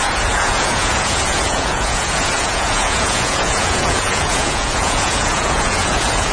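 Hurricane-force wind and driving rain: a loud, steady rush of noise.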